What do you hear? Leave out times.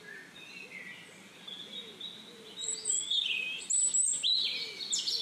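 Songbirds singing.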